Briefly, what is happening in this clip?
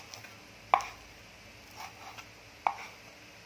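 Cleaver cutting raw beef into small pieces on a wooden chopping board.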